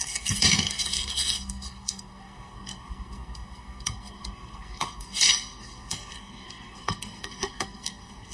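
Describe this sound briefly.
Irregular sharp clicks and knocks of laptop cooling-fan assemblies being handled and pressed into place in a laptop chassis, with a faint steady hum underneath.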